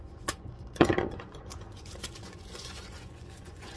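Plastic shrink-wrap being torn and crinkled off a DVD case. A sharp click comes about half a second in and a louder snap about a second in, followed by continuing crinkling rustle.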